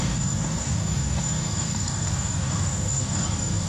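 Outdoor ambience dominated by a steady high insect drone over a low rumble, with a few faint clicks; a second, lower steady tone joins near the end.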